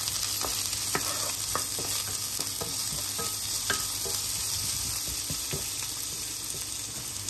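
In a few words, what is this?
frying onions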